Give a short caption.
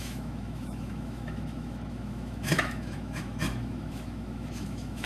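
Scattered clinks and knocks of a chisel and other hand tools being handled and set down on a workbench and a braced guitar top.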